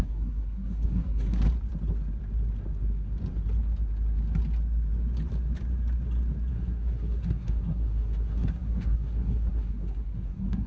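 Car driving over a rough dirt road, heard from inside the cabin: a steady low rumble with scattered knocks and rattles, the loudest a knock about one and a half seconds in.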